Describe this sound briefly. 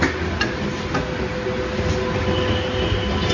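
A few sharp metallic clinks and taps of hand tools and steel pieces being set down against a steel beam, over a steady low hum.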